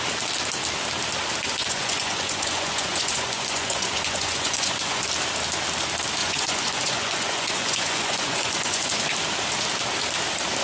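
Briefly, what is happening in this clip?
Steady rain falling on plant leaves: an even hiss with scattered sharper taps of single drops striking the leaves.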